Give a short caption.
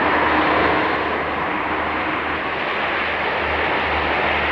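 Aircraft engines running steadily: an even rushing noise with a low rumble underneath, starting abruptly a moment in.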